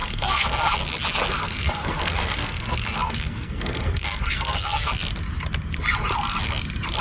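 Spinning reel on an ultralight rod working against a hooked fish: a continuous run of mechanical clicking and whirring from its gears and ratchet.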